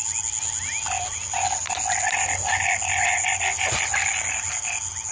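A chorus of frogs calling, many short chirping notes repeating and overlapping. A few sharp clicks stand out a little past one and a half seconds in.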